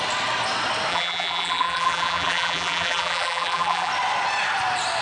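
Indoor volleyball rally: the ball is struck and hit back and forth, over shouting from players and spectators in a large gym hall.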